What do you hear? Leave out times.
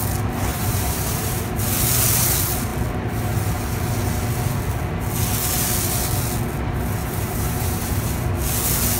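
Small paint roller rolling wet enamel paint onto a steel drawer face.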